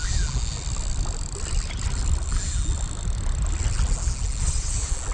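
Strong gusty wind buffeting the microphone: a loud, uneven low rumble with hiss over it.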